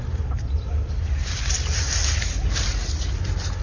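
Grass and wild strawberry leaves rustling as a hand moves through them, in soft swishes that are strongest around the middle, over a steady low rumble.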